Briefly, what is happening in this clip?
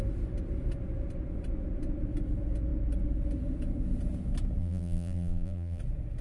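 Car driving at speed heard from inside the cabin.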